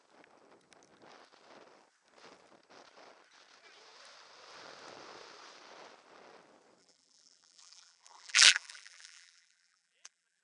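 Skis hissing and scraping through snow in a series of uneven swishes. About eight and a half seconds in comes a single sharp, loud thump as the skier falls and the helmet camera hits the snow.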